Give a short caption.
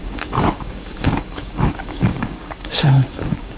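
Close-miked chewing of a crisp Kringle cookie.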